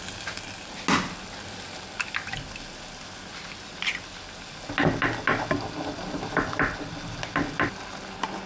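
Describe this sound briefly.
A wooden spatula stirs and scrapes kimchi, meat and rice in a small nonstick pan over a gas flame, with rapid knocks and clacks over a light frying sizzle.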